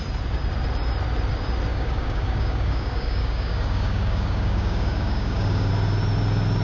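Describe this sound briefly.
Honda X-ADV's 745 cc parallel-twin engine running under way, its note stepping up and down several times, over steady wind and tyre noise.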